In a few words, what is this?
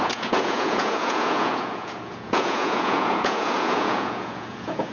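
pistol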